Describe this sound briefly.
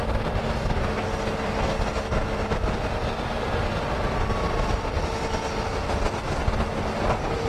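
Hitachi Zaxis hydraulic excavators digging and loading soil: diesel engine running under load with a steady whine from the hydraulics that swells and fades as the arm works.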